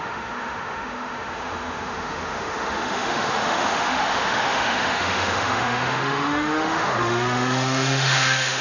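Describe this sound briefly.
Jet airliner engines on climb-out after take-off. First an Air France Airbus A320's CFM56 engines, loud overhead, their tone falling slowly in pitch as it draws away. After a sudden cut comes a steady rumble of another take-off.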